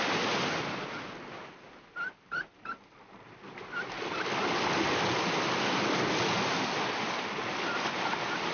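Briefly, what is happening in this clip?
Heavy storm-sea waves surging and crashing, a dense rushing of water.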